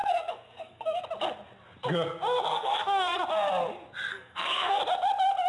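A baby laughing hard with high-pitched laughs in several bursts of a second or two, with short breaks between them.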